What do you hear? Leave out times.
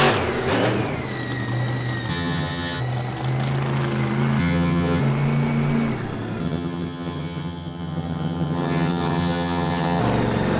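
Monster truck engine revving hard in repeated rising and falling bursts.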